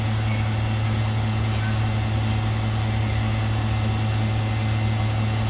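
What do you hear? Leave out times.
Daikin VRV IV outdoor unit running, a steady low hum with no change in pitch or level.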